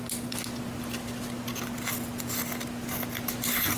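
Hard-anodized aluminium LED conversion head being screwed onto a SureFire E1e flashlight body. A couple of sharp metal clicks come in the first second, then a scratchy run of metal-on-metal thread scraping and clicks near the end as the head is turned home.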